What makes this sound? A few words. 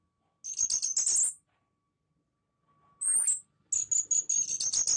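thrush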